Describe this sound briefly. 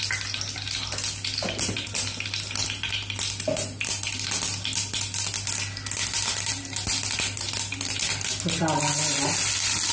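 Mustard seeds crackling and popping in hot oil in a non-stick pan, the first step of tempering.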